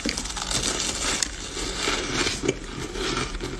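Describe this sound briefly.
Close-miked biting and chewing of soft, powdery packed shaved ice: dense, irregular crunching and crackling.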